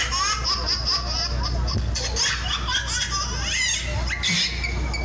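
Crowd's excited voices: high-pitched shouts, squeals and laughter, over a steady low hum.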